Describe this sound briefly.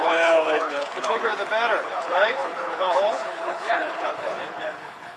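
Indistinct voices of people talking, with no words clear enough to make out.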